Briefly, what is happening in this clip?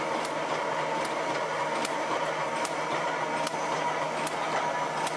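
Automatic steel wire mesh welding machine running.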